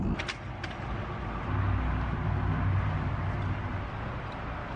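Motor vehicle engine noise: a steady low hum over a rumble, with two sharp clicks about half a second in.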